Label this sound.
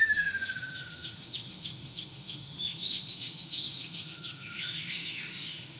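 kingfisher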